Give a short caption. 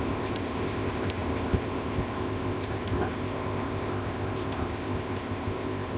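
Diesel locomotive idling at a standstill: a steady low engine rumble with a constant hum.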